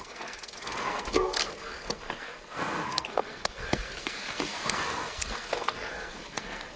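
Electric mountain bike ridden over rough trail, with the tyres rolling on dirt and rock and frequent irregular knocks and rattles from the bike.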